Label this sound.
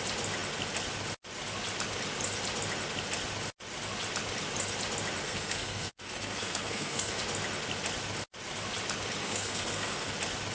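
water drops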